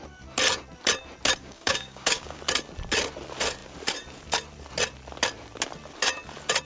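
Garden hoe chopping and scraping dry, gravelly red clay soil to level it, in a steady run of strokes about two a second, starting about half a second in.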